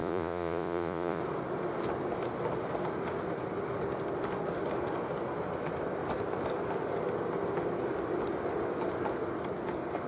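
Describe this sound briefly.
O gauge model freight cars rolling past on three-rail track: a steady rumble of metal wheels on the rails, with faint clicks throughout.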